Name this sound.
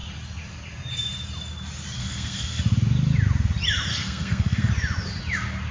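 bird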